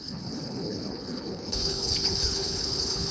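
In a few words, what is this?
insects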